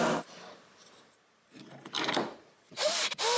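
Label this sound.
drill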